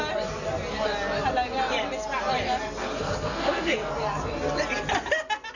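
Speech only: overlapping talk and chatter from several voices in a busy room, with the two women laughing near the end.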